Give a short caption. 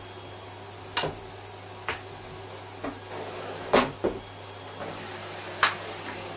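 Miele Complete C3 Silence cylinder vacuum cleaner running, a quiet steady hum with an airflow hiss, while its floor tool and wand give frequent sharp clicks and knocks as they are pushed over a rug and hard floor.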